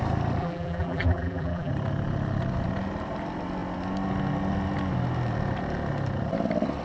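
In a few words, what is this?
dirt bike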